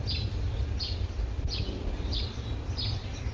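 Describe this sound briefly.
Garden ambience.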